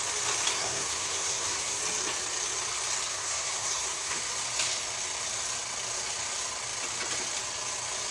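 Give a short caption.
Wind-up timer of a Perfection shape-fitting board game running steadily as it counts down, with a few sharp clicks of plastic pieces being pushed into the board.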